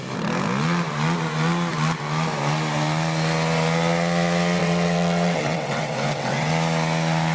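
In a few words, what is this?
ATV engine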